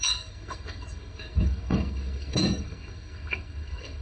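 A metal fork clinking against a bowl, once about a quarter second in and again about two and a half seconds in, with a couple of duller knocks in between.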